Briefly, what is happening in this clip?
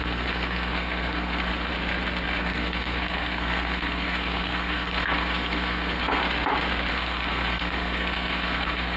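Butter sizzling in a hot frying pan under sub buns toasting face-down.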